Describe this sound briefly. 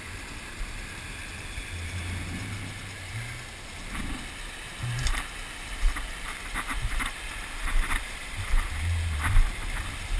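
Low rumble of wind and handling noise on the camera's microphone while walking through streamside brush.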